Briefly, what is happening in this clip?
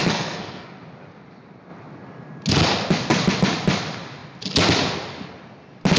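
Aerial fireworks shells bursting overhead.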